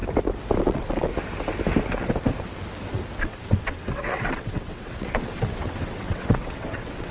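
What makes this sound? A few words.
horse hooves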